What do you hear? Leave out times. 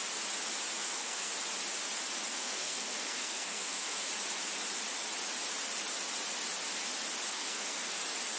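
Steady rush of a waterfall pouring into a rock cave, heard as an even, unbroken hiss that is strongest in the high end.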